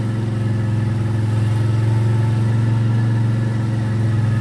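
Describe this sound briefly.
Motor vehicle engine running while driving.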